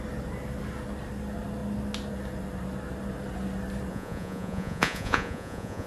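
A small ceramic bowl of flour paste set down on a plastic tray: two sharp clicks in quick succession near the end, with a lighter click earlier, over a faint steady hum.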